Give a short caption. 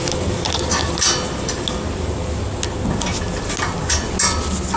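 Gloved hands handling a bicycle chain and a chain tool.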